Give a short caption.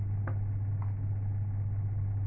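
A steady low hum.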